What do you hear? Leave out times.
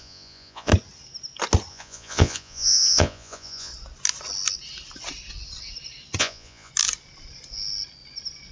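Machete chopping into a damp wooden stick to split it for kindling, exposing the drier inner wood.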